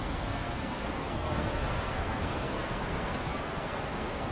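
Ocean surf breaking on a sandy beach, a steady wash of noise, with wind rumbling on the microphone.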